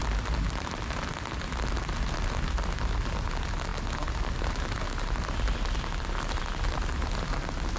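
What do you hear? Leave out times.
Steady rain falling on wet stone paving, heard as a dense hiss of many fine drop ticks, with a low rumble underneath.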